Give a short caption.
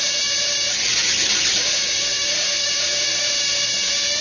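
High-voltage spark gap firing continuously, a loud harsh crackling buzz of rapid repeated discharges as air flow and a magnetic field blow the arc out and it re-strikes.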